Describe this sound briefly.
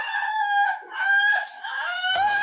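A person screaming in long, high-pitched shrieks.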